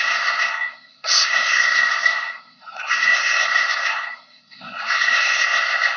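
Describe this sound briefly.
Horse whinnying.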